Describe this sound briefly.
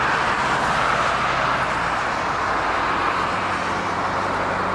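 Road traffic on a multi-lane city street.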